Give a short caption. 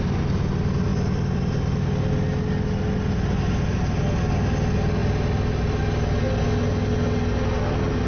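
Steady low rumble of a car's engine and tyres heard from inside the cabin while driving on a city road.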